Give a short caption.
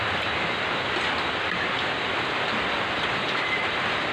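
Spoons clicking against plates now and then as people eat.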